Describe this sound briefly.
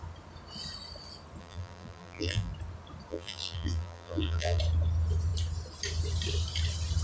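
Someone eating noodle soup: quiet slurping and chewing, with a few sharp clicks of chopsticks and a spoon against the ceramic bowl.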